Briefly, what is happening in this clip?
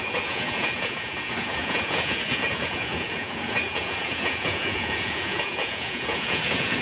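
Indian Railways LHB passenger coaches passing at high speed: a steady rush of wheels on rail with a rapid clickety-clack over the rail joints.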